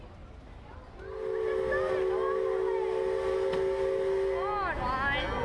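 A riverboat's steam whistle sounding one long chord of several steady notes, starting just over a second in and lasting about four seconds. Voices follow near the end.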